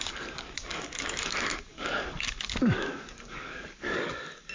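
Tree climber breathing hard while footlocking up a rope, with rope rustle and repeated clicks of the ascender and other climbing hardware; a brief grunt about two and a half seconds in.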